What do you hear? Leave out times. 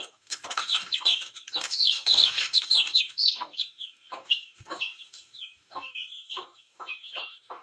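Young chickens hatched in an incubator peeping.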